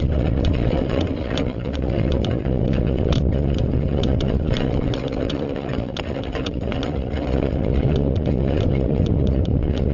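Horse-drawn carriage moving at a trot: a steady low rumble with frequent sharp clicks and rattles from the carriage and harness.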